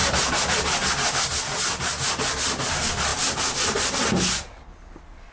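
Stiff scrub brush scrubbing the plastic floor of a portable toilet with rapid back-and-forth strokes, several a second, stopping about four seconds in.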